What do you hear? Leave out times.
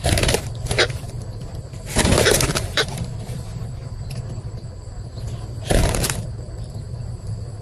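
Wings flapping in short bursts at irregular intervals as parakeets land on a hollow tree stump.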